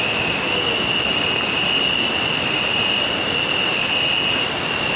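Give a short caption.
Crickets chirping steadily in the night: a high, continuous trill over a lower, gently pulsing one, without a break.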